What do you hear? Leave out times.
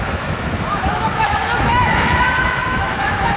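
Echoing ambience of a large indoor sports hall.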